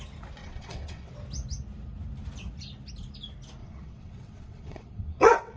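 Small aviary birds, rosy bourke parakeets and Gouldian finches, giving a few faint high chirps, with one short loud call near the end that stands out above everything else.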